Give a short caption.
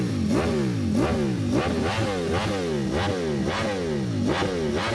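Ducati Streetfighter V4 Lamborghini's V4 engine, warm, running loud through a freshly fitted, untuned Termignoni titanium exhaust. It idles steadily.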